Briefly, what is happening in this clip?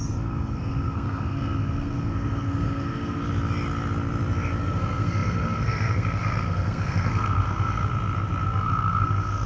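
Distant diesel locomotive of an approaching freight train: a low engine drone with a steady high-pitched whine, growing slowly louder.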